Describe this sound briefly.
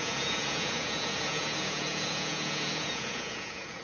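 Countertop blender grinding dried chile de árbol and puya chiles with salt and garlic powder.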